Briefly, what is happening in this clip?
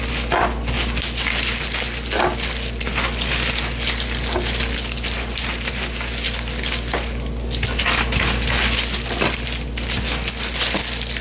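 Disposable plastic gloves and a plastic sheet crinkling as gloved hands rub red-pepper kimchi seasoning into salted napa cabbage leaves: a constant crackly rustle with many small clicks.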